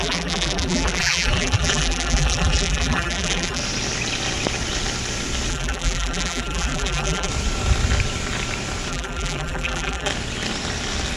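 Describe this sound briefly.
Outdoor wind ambience: a steady crackly hiss, with low rumbles of wind buffeting the microphone now and then.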